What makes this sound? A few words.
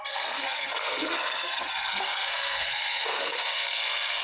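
electrofishing probe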